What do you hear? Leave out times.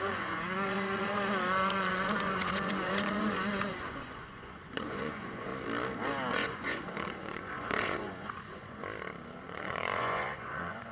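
Motocross bike engine under race load.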